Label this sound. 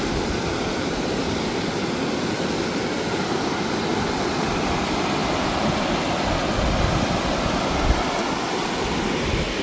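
river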